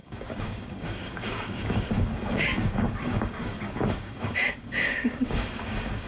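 A dog making a few short, high whimpers and yips amid the rustling of bedding.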